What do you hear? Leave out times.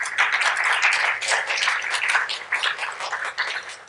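An audience applauding.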